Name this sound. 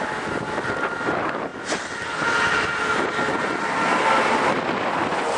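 wind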